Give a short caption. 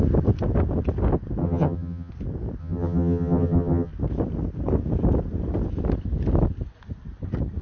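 Wind buffeting a phone's microphone outdoors: a loud, uneven low rumble that rises and falls in gusts, with rustling and handling noise.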